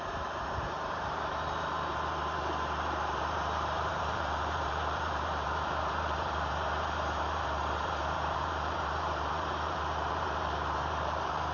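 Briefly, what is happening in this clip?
Engine of a Wood-Mizer LT40 Wide hydraulic portable sawmill running at a steady speed.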